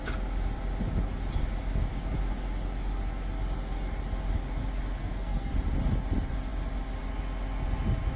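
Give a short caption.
Motor vehicle engine idling steadily.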